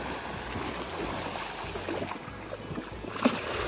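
Splashing and sloshing in shallow water as a man wades in and releases a snook, with one loud, sharp splash near the end as the fish is let go.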